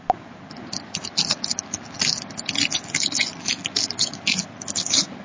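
A single sharp click about half a second in, then an irregular run of light, quick clicks and taps lasting about four seconds.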